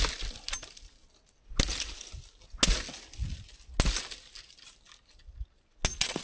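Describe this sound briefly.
A machete chopping into a fallen dead branch.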